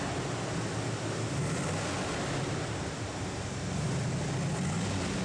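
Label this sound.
car engine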